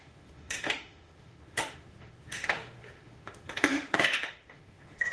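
Metal clunks and clinks from a KA24DE engine's pistons and connecting rods being pushed down out through the cylinder bores of the block, several separate knocks about a second apart with a quick cluster about three and a half seconds in. A short metallic ring follows near the end.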